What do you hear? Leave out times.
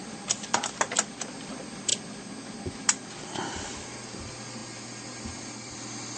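Stepper motor of a homemade CNC router, coupled to a lead screw, running with a steady hum and whine.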